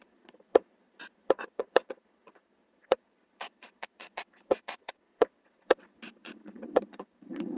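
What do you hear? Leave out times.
Computer mouse buttons clicking: faint, sharp single clicks at irregular intervals, sometimes several in quick succession.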